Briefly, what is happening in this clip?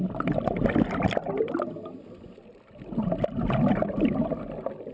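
Scuba diver's regulator breathing heard underwater.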